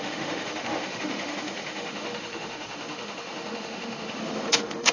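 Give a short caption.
Grundig C420 cassette recorder winding its tape at fast-forward.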